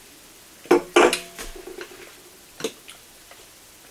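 A stemmed drinking glass set down on a wooden tabletop: two sharp knocks about a second in, the second the loudest, followed by a brief low ringing, and a softer knock near three seconds.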